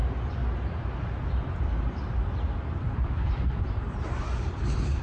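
NJ Transit Arrow III electric multiple-unit train approaching at low speed: a steady low rumble of wheels on rail and running gear, growing a little louder with a spreading hiss about three and a half seconds in.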